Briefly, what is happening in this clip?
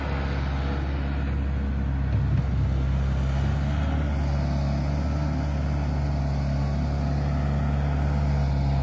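Case 1845C skid steer's four-cylinder 4BT Cummins diesel running steadily at working speed as the machine drives and carries a loaded bucket, with small changes in engine note as it works.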